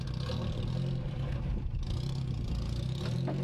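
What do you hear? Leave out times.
Toyota pickup's engine working as the truck crawls up a rocky off-road trail.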